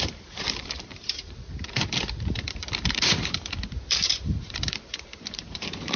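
Plastic bag of floater baits crinkling and tearing open: a run of irregular rustles and clicks, with two sharper rips about halfway through.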